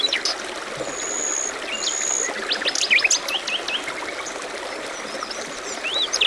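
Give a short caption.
Steady flow of a small creek trickling over rocks, with several birds chirping and calling over it.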